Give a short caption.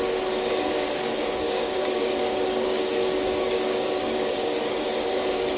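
HO-scale model train running on the layout: a steady hum with several held tones and faint scattered ticks.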